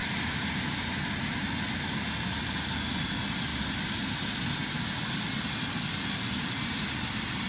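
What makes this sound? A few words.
jet engine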